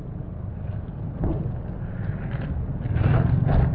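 Scraping and rustling as a cardboard parcel is handled and pulled from a foil-lined delivery box, loudest about three seconds in, over a steady low rumble.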